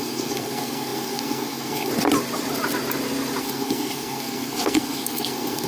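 A steady low hum, broken twice by a sharp knock, about two and a half seconds apart.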